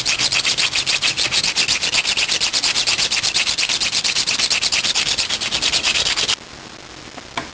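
A flat sanding stick rubbed rapidly back and forth across a resin figure part, smoothing the spot where it was just cut. It makes an even train of quick scraping strokes, several a second, that stops sharply about a second before the end.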